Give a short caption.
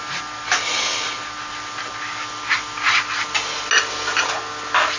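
Watercolour brush working.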